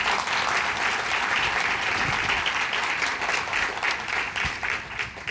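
Audience applauding steadily, thinning out and fading away near the end.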